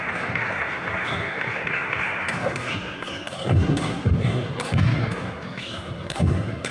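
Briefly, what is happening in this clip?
Table tennis rally.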